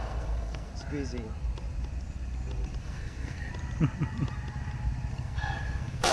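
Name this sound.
pistol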